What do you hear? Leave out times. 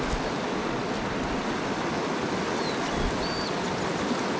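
Steady rush of flowing river water.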